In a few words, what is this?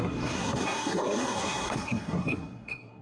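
RC plane motor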